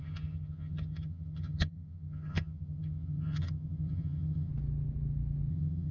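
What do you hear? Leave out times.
ATV engines approaching along a dirt road, a steady engine drone growing louder over the whole stretch.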